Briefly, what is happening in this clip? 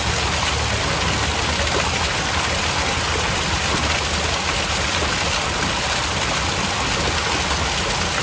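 Steady rushing of running water, an even hiss with no breaks.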